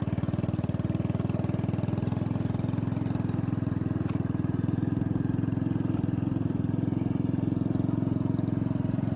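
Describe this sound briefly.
Vehicle engine running steadily at speed, heard from the moving vehicle as a loud, low drone.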